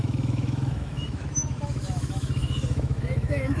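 Motorcycle engine idling with a steady, rapid low putter.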